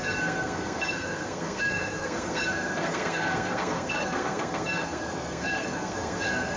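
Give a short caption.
Inside a locomotive cab as it rolls slowly along yard track, with the locomotive running steadily.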